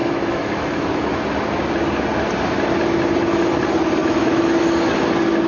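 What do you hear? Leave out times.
Class 31 diesel locomotive passing slowly at close range.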